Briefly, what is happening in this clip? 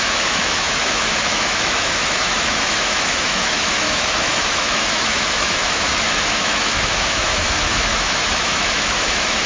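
Water cascading over the tiers of a rock-garden waterfall and splashing into a pond: a steady, even rush of falling water.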